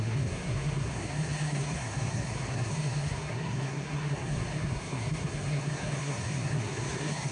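Steady roar of gas burners in a glassblowing hot shop, such as the hand torch played on glowing glass on a blowpipe, with a strong low rumble under a hissing noise. It cuts off suddenly just before the end.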